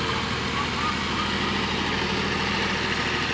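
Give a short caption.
Three-cylinder diesel engines of John Deere 5050 tractors running steadily under load as they work the field, one pulling a laser land leveler.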